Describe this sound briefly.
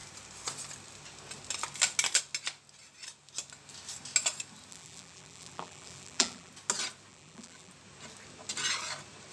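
A spoon stirring and scraping diced carrots and grated coconut around a nonstick frying pan, with irregular clicks and scrapes against the pan. A light sizzle runs underneath.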